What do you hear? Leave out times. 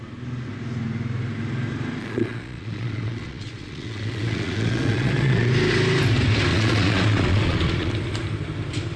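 A motor vehicle passing by.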